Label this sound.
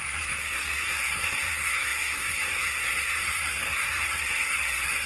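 wind noise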